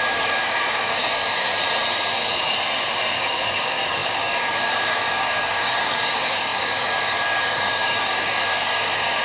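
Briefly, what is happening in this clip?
Electric heat gun running on its low setting: a steady rush of blowing air with a faint high whine, drying lighter-fluid (shellite) off small clock parts.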